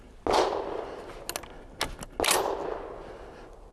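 Rock Island Armory VR80 semi-automatic 12-gauge shotgun firing two shots of high-velocity 2¾-inch buckshot about two seconds apart, each report trailing off in an echo, with a couple of sharp clicks between them.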